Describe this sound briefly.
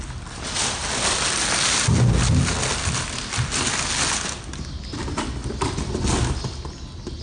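Plastic packaging crinkling and rustling in uneven bursts as it is handled inside an opened cardboard box, with a couple of dull knocks from the box.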